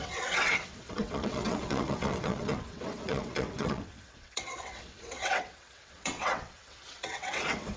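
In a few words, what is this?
spoon stirring pan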